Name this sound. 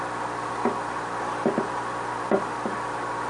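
turkey baster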